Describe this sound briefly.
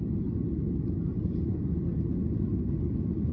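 Boeing 737-800's CFM56-7B turbofan engines at takeoff thrust, heard inside the cabin during liftoff and the initial climb: a loud, steady low rumble that does not change.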